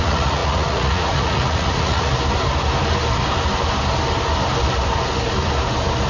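Man-made geyser erupting: water jetting high into the air with a steady rushing noise and a strong low rumble underneath.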